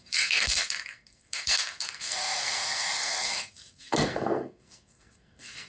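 Aerosol spray-paint can spraying a steady hiss for about a second and a half, a little after one and a half seconds in. Before it come a couple of knocks and a short noisy burst of the can being handled, and a shorter rustling burst follows.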